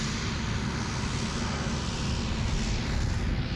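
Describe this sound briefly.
Steady drone of a propeller airplane's engine mixed with wind rumbling on the microphone.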